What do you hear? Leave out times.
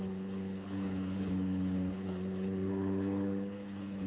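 Toyota Camry 2.5-litre four-cylinder engine running through a Magnaflow Street Series cat-back exhaust while driving.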